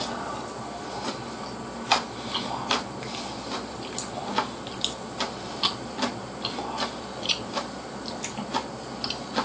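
Eating sounds: scattered sharp clicks of chopsticks tapping a bowl, mixed with chewing, over a faint steady low hum.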